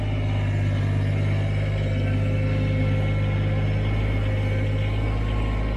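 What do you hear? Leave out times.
Engine of a piece of heavy equipment running steadily at a constant speed, with a strong low hum.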